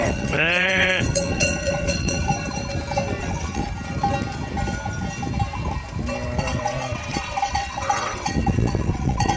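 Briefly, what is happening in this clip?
A large flock of sheep and goats milling past close by, with bells ringing steadily among them and animals bleating now and then.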